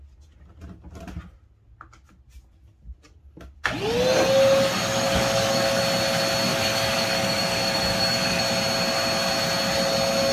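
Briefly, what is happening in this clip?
Koblenz WD-2.5 L 2.5-gallon wet/dry shop vacuum run as a blower. After a few faint handling clicks.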